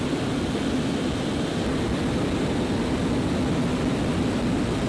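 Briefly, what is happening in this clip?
Steady drone of a turboprop transport aircraft's engines and rushing air, heard from inside the cabin.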